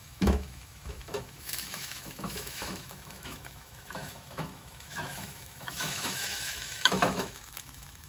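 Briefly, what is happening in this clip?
Shredded-potato cake sizzling in a frying pan.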